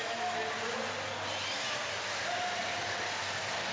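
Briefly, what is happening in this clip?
Several 1/8-scale nitro RC buggy engines revving and whining in short rising and falling bursts as the cars race around the track. The sound echoes through the large hall over a steady background of voices.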